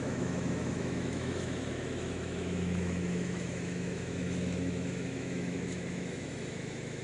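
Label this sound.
car engine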